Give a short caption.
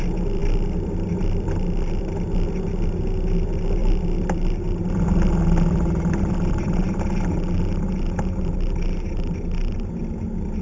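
Single-engine light airplane's piston engine and propeller, heard from inside the cockpit while taxiing.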